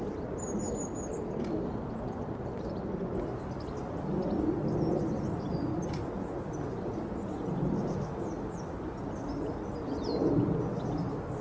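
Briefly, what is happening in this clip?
Outdoor ambience with small birds chirping and twittering in short, high calls over a steady low rumble that swells now and then.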